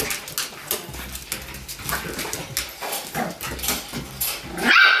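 Italian Greyhound and a small puppy play-fighting on a hardwood floor: claws clicking and scrabbling on the boards, then one loud, high-pitched bark near the end.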